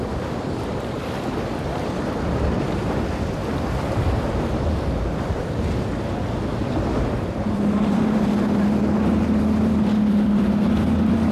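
Wind on the microphone and sea noise. From about seven and a half seconds in, a steady hum comes in: a Mercury outboard on a Robalo centre-console boat running past at speed.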